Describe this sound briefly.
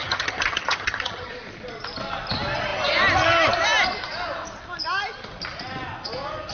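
Basketball bouncing on a hardwood gym floor at a free throw, a few separate bounces.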